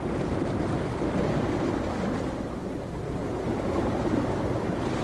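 Steady wash of sea and wind noise, with no distinct events.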